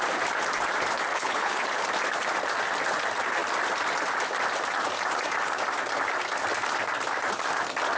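Audience applauding: many people clapping in a steady, dense applause.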